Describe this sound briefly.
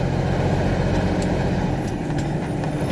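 Heavy truck's diesel engine running, heard from inside the cab.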